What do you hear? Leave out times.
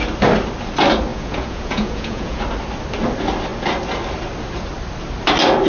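Hands working the small doors of a household Shinto shrine (kamidana) open: scattered sharp clicks, knocks and light scrapes of the doors and their metal trim.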